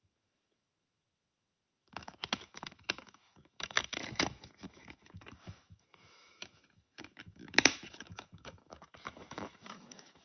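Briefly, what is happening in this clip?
A plastic DVD case being handled.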